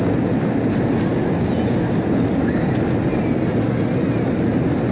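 Airliner cabin noise as the plane rolls along the runway after landing: a loud, steady low drone of engines and wheels heard from inside the cabin.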